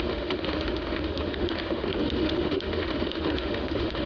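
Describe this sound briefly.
Rain striking the camera and motorcycle while riding at speed, heard as many sharp raindrop ticks over a steady rush of wind, wet tyres and the engine's drone.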